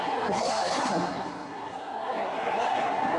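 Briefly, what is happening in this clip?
Crowd of spectators at a basketball game chattering and shouting.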